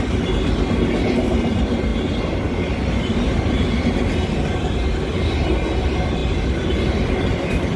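Empty autorack freight cars rolling past at track level: a steady, loud rumble and rattle of steel wheels on the rails.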